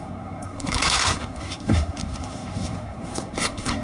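A deck of oracle cards being shuffled by hand: a loud rush of cards sliding together about a second in, a smaller one shortly after, then a few short sharp card slaps and clicks near the end.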